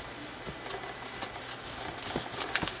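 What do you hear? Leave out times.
A sheet of coloured origami paper rustling and crackling in the hands as it is folded and creased, with irregular sharp crinkles and clicks.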